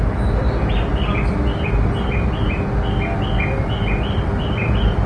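A bird singing a repeated two-note phrase, a high chirp then a lower one, about two phrases a second, over a steady low background hum.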